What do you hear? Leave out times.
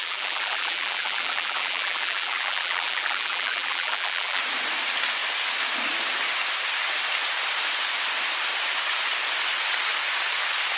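Steady rain falling in dense forest.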